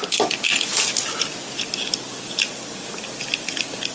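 A handful of faint clicks and taps from a small die-cast toy car being handled and pressed down to test its sprung suspension, clustered in the first second and again near the end.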